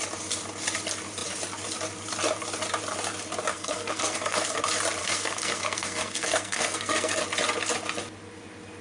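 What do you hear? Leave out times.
Wire whisk beating an egg-and-sugar cake batter in a stainless steel bowl.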